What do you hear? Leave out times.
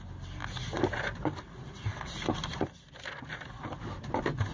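Pages of a glossy paper catalog being turned by hand: a run of short paper rustles and flicks, irregularly spaced.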